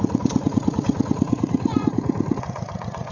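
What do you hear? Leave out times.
Single-cylinder diesel engine of a công nông two-wheel tractor running, its firing strokes in a steady, even beat.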